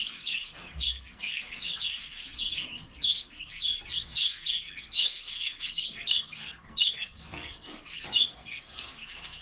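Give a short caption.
A flock of zebra finches calling non-stop: many short, high chirps overlapping in a dense, busy chatter.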